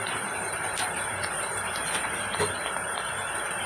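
Small sweet maida puris deep-frying in hot oil: a steady sizzle with scattered pops and crackles.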